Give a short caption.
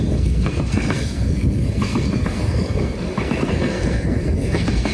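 Freight train of tank cars passing close by: a loud, steady rumble of steel wheels on rail with a regular clickety-clack over the rail joints.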